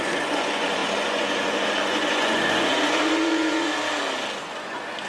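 Modified Ford pulling truck's engine running loud, revved up and back down once about two and a half seconds in.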